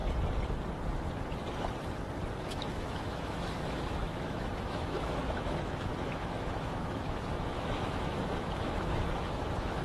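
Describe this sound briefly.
Aquarium water trickling and gurgling, faint and steady, with a few light ticks.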